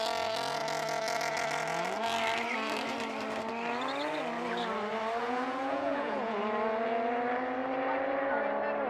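Two cars accelerating hard off a drag-strip start line, side by side. Their engines climb in pitch, with a drop at each upshift, and the sound dulls as they pull away down the track.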